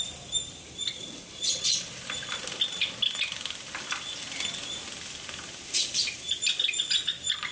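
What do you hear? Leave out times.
Java sparrows giving short, high chirps over and over while a bird splashes in a small plastic water bath.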